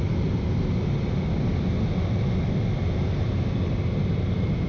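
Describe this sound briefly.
Floatplane engine and propeller droning steadily in level flight, loud and unchanging throughout.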